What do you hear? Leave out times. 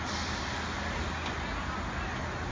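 City street traffic with a New Flyer Xcelsior articulated bus driving through, a steady engine whine over the traffic noise.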